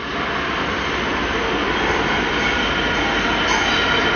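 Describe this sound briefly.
A Class 66 diesel-electric locomotive, with its two-stroke V12 engine, runs slowly toward the platform at the head of a freight train with a steady rumble.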